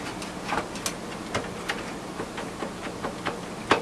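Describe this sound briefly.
Circuit card being slid into the card cage of an HP 3561A signal analyzer: scattered clicks and light scrapes of the board edge in its guides.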